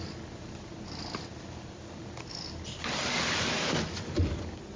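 Kitten purring, a low fine rumble, with a rustle and two soft thumps about three to four seconds in.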